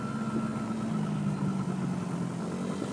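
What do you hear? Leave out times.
Small youth ATV engine running, its pitch rising and falling as the throttle is worked.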